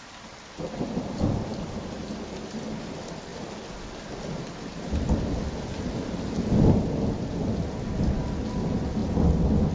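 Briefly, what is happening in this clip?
Thunder rumbling over steady rain.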